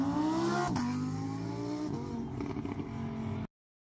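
Lamborghini Huracán's V10 engine accelerating, its pitch climbing and then dropping with an upshift about a second in, then pulling on steadily in the next gear. The sound cuts off suddenly near the end.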